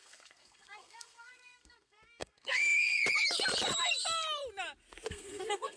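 A child's loud, high-pitched scream breaks out suddenly about two and a half seconds in and trails off in falling cries over the next two seconds, with water splashing under it.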